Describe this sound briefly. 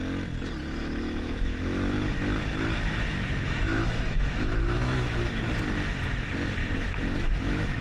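Dirt bike engine running hard, heard from the rider's position.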